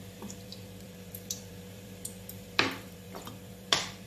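Small clicks from a metal kadai being handled as cooking oil is poured into it: a few faint ticks, then two sharp clicks about a second apart near the end.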